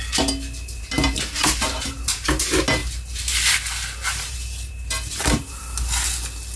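Plastic spatula scraping and clicking against a nonstick electric skillet as it slides under a cooking flour tortilla, in a run of short scrapes and taps, then one louder knock a little after five seconds in as the tortilla is flipped.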